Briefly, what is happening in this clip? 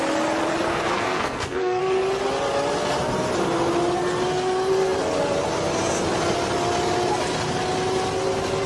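Tuned twin-turbo Nissan GT-R engine at full-throttle acceleration. Its pitch climbs in sweeps broken by upshifts, and each gear lasts longer than the one before, over a steady rush of wind and road noise.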